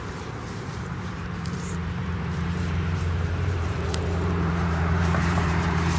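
A car passing nearby: a steady low engine hum that builds over several seconds and begins to ease off near the end. A single sharp click comes about midway.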